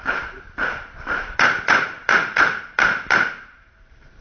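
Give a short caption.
A shot timer gives a short beep.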